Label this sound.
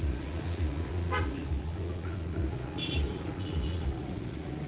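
traffic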